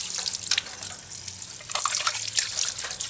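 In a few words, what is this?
running water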